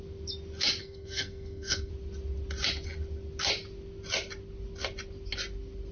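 Kitchen knife slicing shallots on a wooden cutting board: about ten crisp cuts, roughly two a second, each stroke knocking the blade against the board. The cutting stops about a second before the end.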